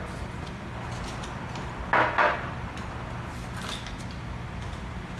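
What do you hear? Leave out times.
Small glass wine bottles clinking against each other and knocking down onto a table as they are pulled from a cardboard carrier. A few sharp clinks.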